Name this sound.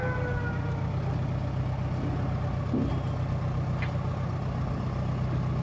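cattle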